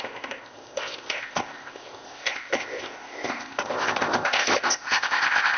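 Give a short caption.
Skateboard wheels rolling over stone paving, broken by many sharp pops and clacks as the board snaps off the tail and strikes a stone ledge block, over several tries.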